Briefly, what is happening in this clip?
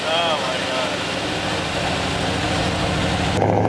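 Twin-turbocharged 572 cubic-inch Chrysler Hemi V8 of a 1968 Dodge Charger being driven hard, revving up and down through several sweeps in pitch after a quieter start.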